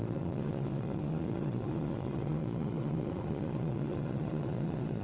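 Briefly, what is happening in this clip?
Jet airliner cabin noise in flight: a steady low rush of engine and airflow heard from a window seat.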